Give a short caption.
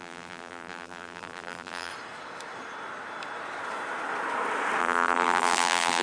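Freight train's covered hopper cars rolling slowly along the rails.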